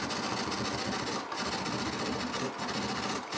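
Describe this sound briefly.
Hand jab saw cutting drywall in continuous back-and-forth strokes.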